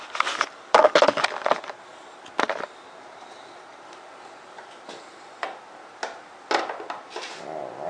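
Handling clicks and knocks of a motorcycle side cover being fitted onto the frame, with a quick cluster about a second in, then scattered single clicks.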